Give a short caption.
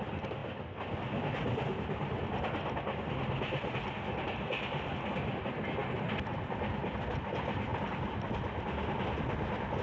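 Passenger train carriage running along the track at speed, heard through an open window: a steady rumble and rattle from the running gear, with many short knocks from the wheels over the rails.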